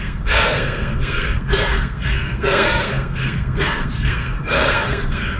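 A man breathing hard in repeated gasps and exhales, about one or two breaths a second, while swinging a kettlebell, over a low steady hum.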